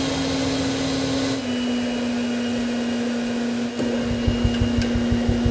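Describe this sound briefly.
Force II cellulose insulation blowing machine winding up.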